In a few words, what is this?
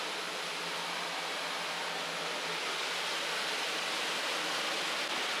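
rushing air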